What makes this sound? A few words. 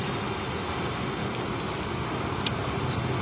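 ambient noise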